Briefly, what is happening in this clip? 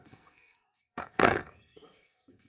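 Handling knocks on a metal bike shifter being set down on a cardboard box.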